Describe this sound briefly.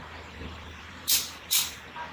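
About ten sharp, high clicks, unevenly spaced, from the controls of a King Kong 1024 DMX lighting console as they are pressed and worked, over a faint low hum.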